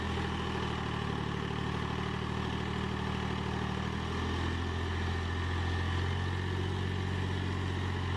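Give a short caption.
Mahindra tractor's diesel engine running at a steady working speed while pulling a box blade through dirt, its pitch shifting slightly now and then.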